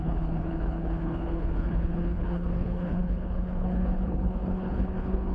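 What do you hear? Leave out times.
Mazda Miata race car's four-cylinder engine heard from inside the cabin, on track under load.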